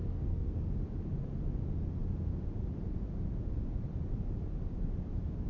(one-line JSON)
{"title": "Lithuania, Kaciunai mound, in the foxhole", "date": "2011-06-25 15:50:00", "description": "I put the mikes into empty foxhome on the mound. Sounds are: wind outside and tractor in the distance", "latitude": "55.44", "longitude": "25.71", "altitude": "172", "timezone": "Europe/Vilnius"}